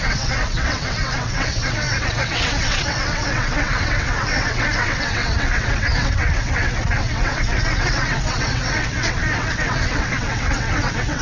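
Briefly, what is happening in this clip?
Waterfowl calling continuously in a dense chattering chorus, with wind rumbling on the microphone.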